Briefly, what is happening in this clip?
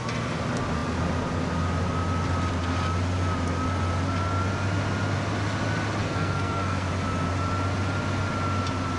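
Toyota Land Cruiser engine running hard under load, with a high whine that wavers in pitch as the revs change.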